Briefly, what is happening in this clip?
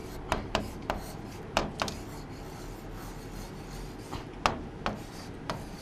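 Pen writing on an interactive whiteboard's screen: faint rubbing of the pen tip across the glass, with light, irregular taps as strokes begin.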